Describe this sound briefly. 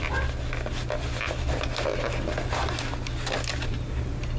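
Paper pages and a cardboard shirt-box cover rustling and tapping faintly as they are handled and shifted, in scattered short rustles over a steady low hum.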